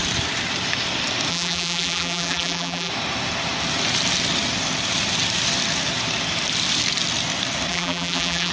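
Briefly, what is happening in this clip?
Shark Navigator upright vacuum running steadily with its brushroll, with a constant motor whine and crackling and rattling as it sucks up sand, beads, buttons and other small debris from carpet.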